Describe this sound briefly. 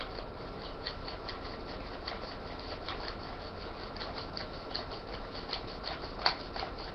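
Plastic ratcheting film developing reel being twisted back and forth to wind 35mm film onto its spiral.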